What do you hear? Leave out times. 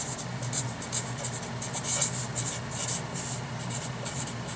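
Sharpie marker writing on paper: a quick run of short scratchy pen strokes as a line of words is written, over a low steady hum.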